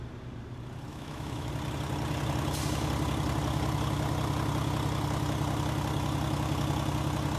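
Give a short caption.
Paccar MX-13 inline-six diesel engine idling steadily, run after a water pump replacement so the freshly refilled cooling system can burp out its air.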